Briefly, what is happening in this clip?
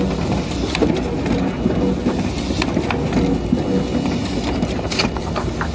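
Xerox VersaLink colour laser printer running, a steady machine hum with scattered light clicks and paper sounds.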